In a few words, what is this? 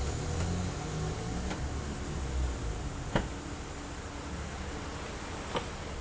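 car door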